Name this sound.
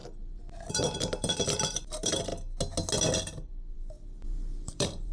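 ice cubes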